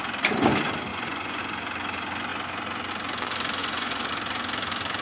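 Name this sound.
combine harvester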